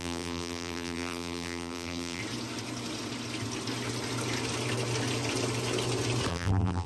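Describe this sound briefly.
Water spraying from the fill nozzle into the tub of a Fisher & Paykel top-load washing machine as it fills, a loud steady rush.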